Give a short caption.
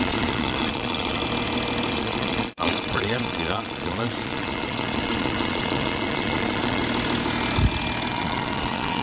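Audi TDI diesel engine idling steadily with the bonnet open.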